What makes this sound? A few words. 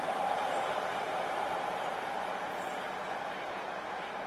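locomotive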